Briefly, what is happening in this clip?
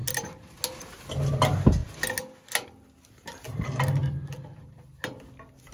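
Crescent adjustable wrench tightening a gauge-glass valve onto its threaded boiler tapping.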